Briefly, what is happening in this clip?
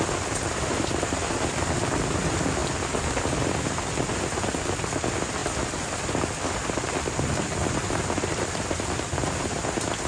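Steady tropical rain falling on forest foliage and a puddled dirt track, an even hiss of many drops.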